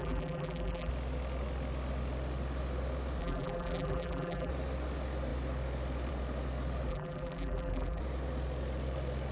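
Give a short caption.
Wheat threshing machine and the engine driving it running steadily.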